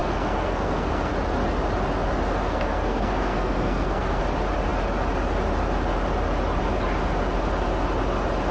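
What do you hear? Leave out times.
Steady in-flight cabin noise of a Boeing 777-200ER, the drone of engines and airflow.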